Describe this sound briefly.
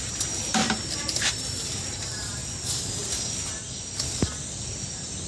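Cucumbers being picked by hand off trellised vines: leaves rustling and a few short, sharp snaps of stems.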